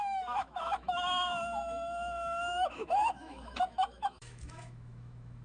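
A person screaming in long held cries while fleeing a goose, followed by several short goose honks. Then the sound drops suddenly to a faint low steady hum.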